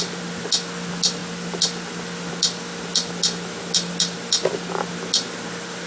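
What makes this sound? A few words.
touchscreen tapping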